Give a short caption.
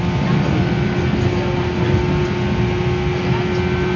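JR West 117 series electric train running at speed, heard from inside the passenger car.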